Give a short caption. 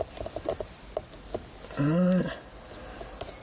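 Light clicks and taps of a mobile phone being handled and seated in a plastic dashboard mount, scattered irregularly.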